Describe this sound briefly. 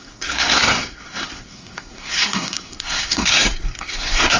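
Irregular crinkling and rustling: a string of short, noisy scrapes and rustles with brief pauses between them.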